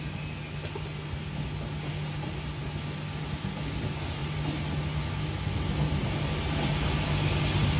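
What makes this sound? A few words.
factory machinery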